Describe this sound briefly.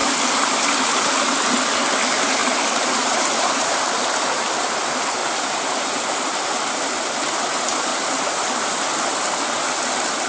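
Kleine Ohe mountain stream rushing.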